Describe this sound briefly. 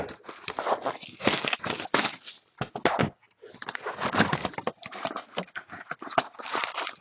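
Cardboard trading-card boxes being opened by hand and their wrapped card packs pulled out and stacked: irregular bursts of rustling, crinkling and scraping with short pauses between.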